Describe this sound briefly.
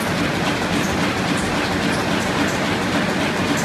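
Web stacker running on a web offset press line, stacking printed sheets into a compressed bundle, with a steady, fast mechanical clatter.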